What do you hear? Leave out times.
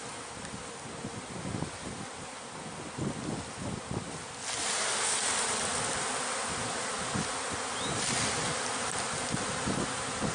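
Honey bee swarm in the air.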